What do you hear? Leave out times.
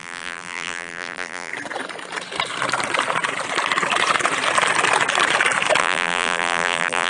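Rainwater from a flooded garden puddle draining down a drain hole in the ground.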